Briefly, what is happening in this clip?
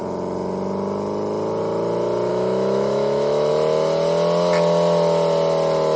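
Homemade optical engine-sound generator.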